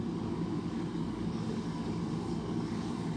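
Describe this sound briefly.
JCB backhoe loader's diesel engine running steadily while the backhoe digs and dumps earth.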